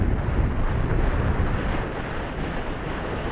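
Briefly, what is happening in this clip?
Wind buffeting a helmet camera's microphone at a gallop on a polo pony: loud, steady rushing noise, heaviest in the low end.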